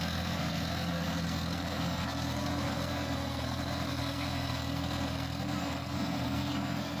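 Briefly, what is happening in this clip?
Sonalika DI-50 RX tractor's diesel engine running steadily under load as it pulls a tillage implement through a wet, muddy paddy field. Its pitch shifts slightly a few times.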